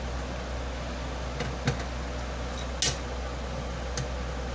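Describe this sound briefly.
Scattered sharp metallic clicks and taps of an adjustable wrench working the bolts of a small blower fan motor as they are tightened, over a steady low hum.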